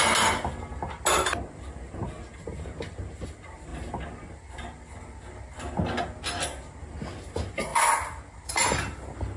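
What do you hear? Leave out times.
Hand-tool work in a workshop.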